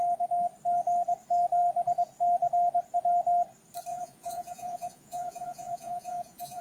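Morse code tones at one steady pitch from a Yaesu FT-991A transceiver, spelling out call signs. A louder received signal (KG7CW) plays first. About four seconds in, a quieter sidetone follows as ACØPR is sent by hand on a Bencher BY-2 paddle, with the paddle's light clicks mixed in.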